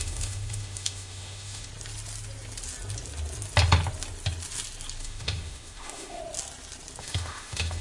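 Butter sizzling on a dosa tawa as folded crepe egg pockets shallow-fry. Light clicks of the pockets being handled on the pan, with one louder knock about three and a half seconds in.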